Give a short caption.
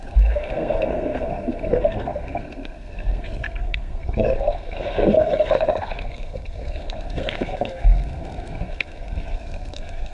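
Water sloshing around a camera held underwater while snorkeling.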